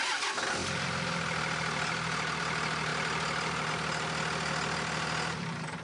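Dodge Ram pickup's Cummins inline-six turbodiesel cranking briefly and catching about half a second in, then idling steadily. The sound dies away shortly before the end.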